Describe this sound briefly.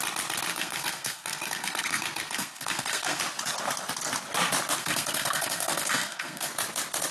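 Paintball markers firing: a few single shots.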